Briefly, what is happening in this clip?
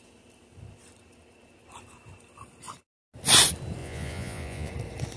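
Dogs pawing and digging in fresh snow, giving irregular soft crunching over a low rumble.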